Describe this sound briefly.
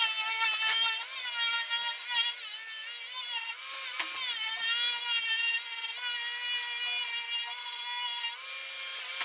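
Electric polisher spinning an orange/yellow airway buffing wheel with green cutting compound against an aluminum snowmobile tunnel, at the cutting stage of polishing. It gives a high whine with many overtones that wavers in pitch. It runs in three passes.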